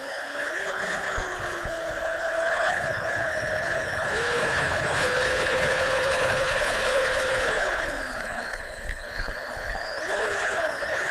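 HK Podracer model boat's electric motor and propeller whining at speed, heard from a camera riding on the boat, over the rush of its spray. The whine rises and falls with the throttle, holds a steady high pitch for a few seconds at full speed midway, dips, then climbs again near the end.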